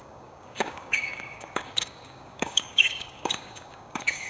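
Tennis serve and rally on an outdoor hard court: a string of sharp racket hits and ball bounces, starting with the serve about a second in, with short high squeaks of sneakers on the court between them.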